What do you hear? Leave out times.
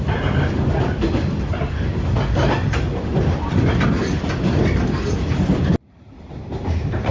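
Running noise from inside a moving local electric train: wheels clattering over the rails with a steady rumble.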